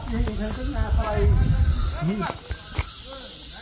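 Several people's voices talking indistinctly in the background over a steady high hiss, with bursts of low rumble like wind on the microphone.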